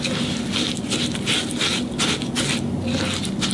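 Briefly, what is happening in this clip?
Silicone spatula stirring Oreo crumbs and melted butter against a glass bowl.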